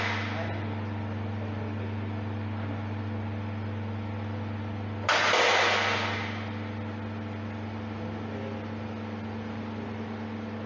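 Electric hydraulic pump of a scissor car lift humming steadily as it raises a car. About four and a half seconds in comes a single sharp clank that fades over about a second.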